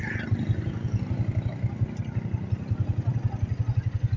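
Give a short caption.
An engine running steadily, with a fast, even low throb.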